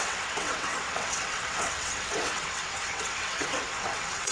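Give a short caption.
Melted sugar syrup with raw mango pieces bubbling at a boil in a pan, while a metal spoon stirs it and now and then scrapes against the pan.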